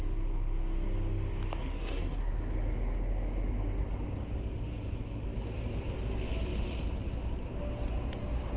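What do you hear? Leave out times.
DAF XF95 lorry's six-cylinder diesel running steadily under way, with road noise, heard from inside the cab.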